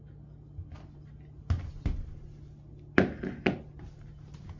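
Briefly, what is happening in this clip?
A few knocks and clatters as a ceramic dish is handled and set down on a vinyl floor.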